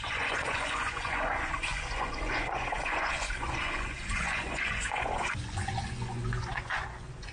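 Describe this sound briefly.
Hands washing chickpeas in a plastic basin of water.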